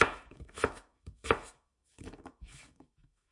Cutting Apple
apple, cutting, gala